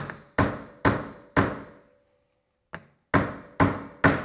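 Hammer striking a headed pin into the magazine catch hole of a Mosin-Nagant rifle stock, driving it in flush: four sharp taps about half a second apart, a pause with one light tap, then three more, each ringing briefly.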